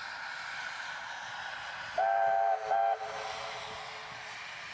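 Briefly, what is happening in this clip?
NSW 36 class 4-6-0 steam locomotive 3642 running past with its passenger carriages, with the steady noise of the moving train.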